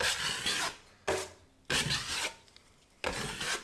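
Steel drywall knife scraping across the wet joint compound of a drywall patch in four strokes, each starting sharply and fading. The strokes wipe off the excess mud and smooth the patch flat.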